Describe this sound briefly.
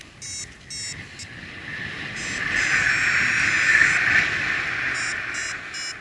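Wind rushing over the microphone of a paraglider in flight, with a paragliding variometer beeping rapidly in repeated bursts, its climb tone as the glider gains height.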